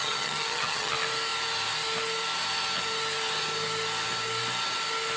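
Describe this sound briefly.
Electric hand mixer running steadily, its beaters whipping cream in a plastic bowl: an even motor whine over a constant rush.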